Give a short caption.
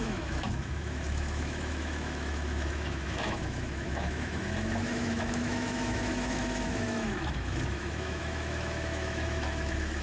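Genie telehandler's diesel engine running and repeatedly revving up and dropping back as it works its forks and boom, with a few sharp knocks and cracks along the way.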